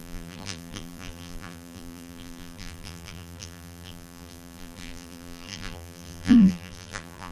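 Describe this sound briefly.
Close-up chewing and biting of soft Haribo Vulcano F!ZZ gummy candy: small wet mouth clicks and squishes throughout.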